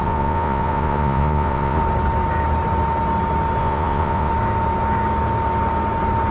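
Steady hiss and low hum with a constant thin whine, the electrical and fan noise floor of a recording with nothing else going on; one faint click about a second in.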